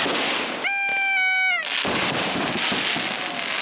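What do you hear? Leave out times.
Fireworks display going off: sharp bangs and dense crackling throughout.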